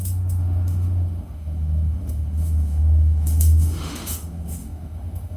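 Bent-wire metal puzzle and its small chain being handled: light, scattered clicks and clinks of wire loops and chain links knocking together, over a low steady hum that stops about three and a half seconds in.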